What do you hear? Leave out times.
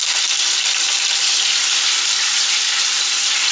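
Tofu cubes frying in hot oil in a pan: a sizzle that starts abruptly and builds.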